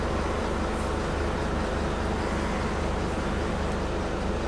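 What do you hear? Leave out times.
Scania N230UD Enviro400 double-decker bus heard from inside the passenger cabin while on the move.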